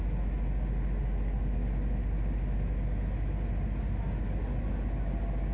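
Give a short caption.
Steady low rumble of a passenger train carriage running, heard from inside the car, with a few faint clicks.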